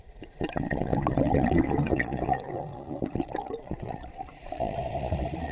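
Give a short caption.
A scuba diver's regulator breathing underwater.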